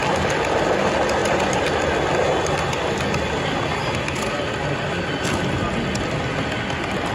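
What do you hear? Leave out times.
Model passenger train running past close by: a steady rumble of metal wheels on the rails with faint clicks at the track joints, easing off a little as the cars go by.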